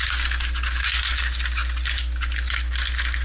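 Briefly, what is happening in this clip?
Crinkling and rustling of trading-card packaging in repeated bursts, with small clicks and taps, as card boxes and packs are opened and handled.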